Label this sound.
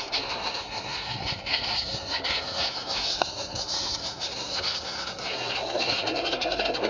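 model steam train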